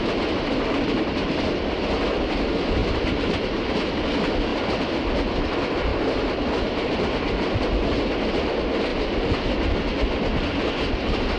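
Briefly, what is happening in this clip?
Pakistan Railways train running at speed, heard from on board: a steady, loud rumble of wheels on the rails.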